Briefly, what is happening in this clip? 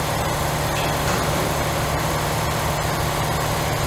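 Kubota compact tractor's diesel engine running steadily while it carries a load on its forks.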